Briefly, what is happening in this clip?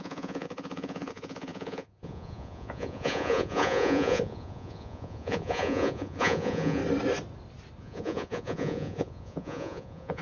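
Wooden chair edges being sanded by hand, sandpaper rasping on the wood in repeated strokes: a few long strokes.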